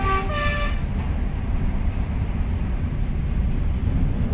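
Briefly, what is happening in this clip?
Renfe series 470 electric multiple unit running along the line with a steady low rumble.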